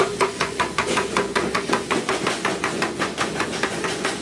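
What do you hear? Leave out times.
Hammering.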